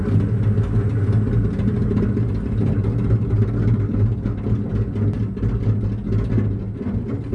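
Industrial paper shredder running with a steady low motor hum while its cutters tear through paper and catalogues, a dense crackle over the hum.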